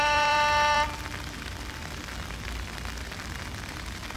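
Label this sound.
train horn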